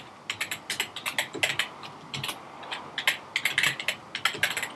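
Typing on a computer keyboard: quick runs of key clicks with short pauses between them.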